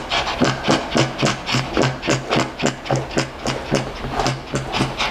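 Pekingese dog panting hard and fast, about four short noisy breaths a second.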